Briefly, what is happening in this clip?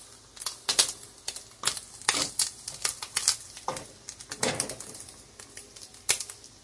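Bacon strips frying in a skillet, crackling and popping irregularly.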